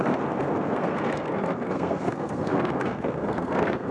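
Wind buffeting the microphone in a steady, rough rush, with a few faint knocks.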